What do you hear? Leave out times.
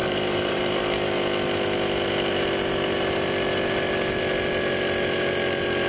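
Motorcycle engine under way.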